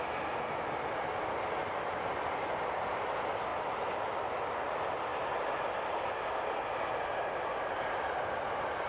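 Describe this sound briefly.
Electric-hauled freight train passing.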